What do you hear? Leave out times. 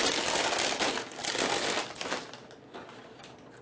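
Thin clear plastic protective film being peeled and pulled off a router's casing, crinkling and crackling.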